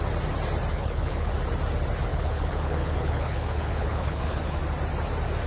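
Boat under way at sea: a steady low engine drone mixed with the continuous rush of the propeller wash churning in the wake.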